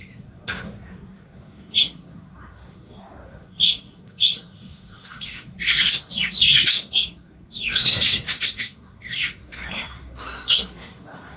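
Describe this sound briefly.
Small birds chirping: rapid runs of short, high notes in irregular bursts, with brief pauses between them.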